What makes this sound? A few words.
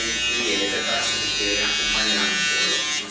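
hair clippers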